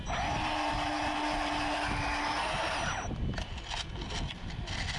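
Fishing reel running with line on it, a steady mechanical whir with a fixed tone that stops abruptly after about three seconds.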